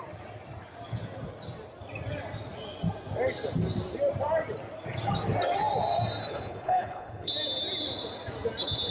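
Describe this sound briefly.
Basketball game in a large hardwood-floored gym: the ball dribbling and bouncing on the court, short high sneaker squeaks now and then, and players and coaches calling out, all echoing in the hall.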